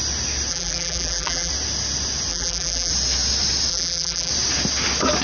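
Steady high-pitched drone of insects, with a few faint clicks and rustles near the end as the plastic strip and wire fan guard are handled.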